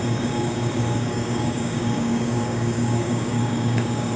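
Steady low electrical hum with a faint hiss.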